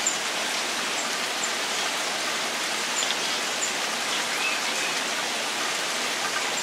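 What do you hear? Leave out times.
Steady rain falling on leafy tree foliage, with scattered drips. A few short, faint, high bird chirps come through over it.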